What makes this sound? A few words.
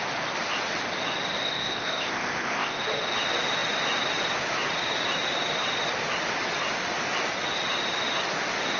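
rain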